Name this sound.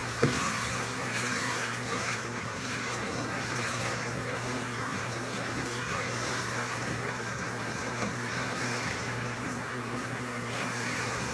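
shower water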